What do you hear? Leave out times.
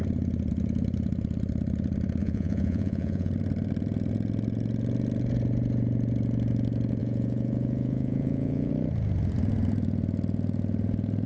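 V-twin cruiser motorcycle engine running at riding speed.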